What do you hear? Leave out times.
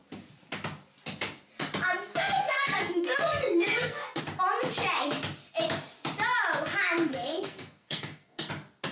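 A young girl's high voice talking, with no words the recogniser could catch, broken by a string of short sharp smacks.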